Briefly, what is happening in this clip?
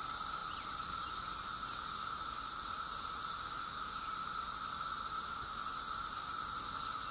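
Chorus of Brood X periodical cicadas.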